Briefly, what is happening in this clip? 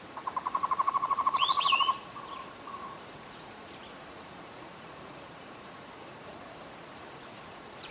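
Forest ambience of birds calling over a steady background hiss.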